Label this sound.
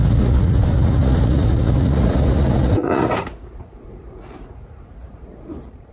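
plastic bag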